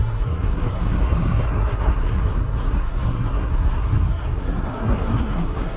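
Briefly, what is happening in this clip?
Steady wind buffeting on a helmet-mounted GoPro 10's microphone from riding a bicycle, a continuous low rumble with a hiss above it.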